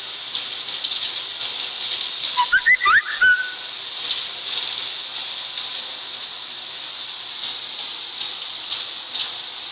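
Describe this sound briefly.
A distant tractor and flail mower work under a steady high hiss.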